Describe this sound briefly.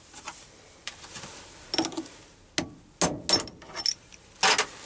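Metal mini lathe switched on, its motor whine rising as the spindle comes up to speed.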